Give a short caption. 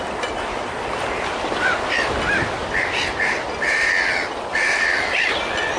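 Waterbirds calling.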